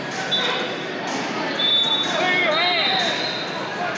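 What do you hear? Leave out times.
Wrestling shoes squeaking on the mat.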